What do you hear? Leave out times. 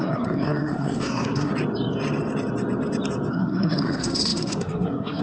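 Pencil sketching on paper: faint scratchy strokes over a low, steady room hum.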